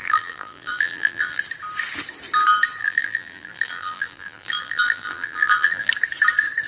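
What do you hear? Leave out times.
Bells on grazing cattle clanking irregularly, in short clusters of faint ringing notes.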